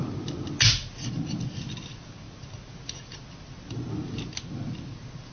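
Plastic toy X-wing's folding S-foil wings handled and moved, with one sharp snap about half a second in, then a few faint clicks and soft handling rustle.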